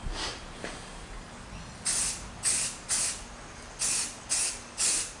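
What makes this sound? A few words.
spray paint can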